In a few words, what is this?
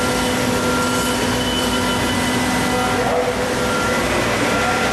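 CNC router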